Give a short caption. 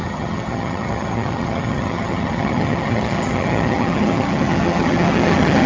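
Class 31 diesel locomotive with its English Electric V12 engine hauling a test train through a station.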